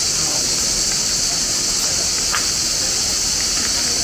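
A steady, high-pitched chorus of cicadas buzzing, with one short sharp click about halfway through.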